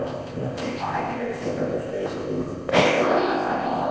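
Indistinct voices of people talking, too unclear to make out words, growing louder about three seconds in.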